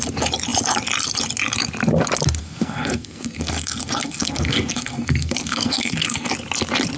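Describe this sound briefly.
Close-miked wet chewing and slurping of saucy rabokki (ramen noodles, rice cakes and sausage in a spicy cheese sauce), full of small irregular mouth clicks.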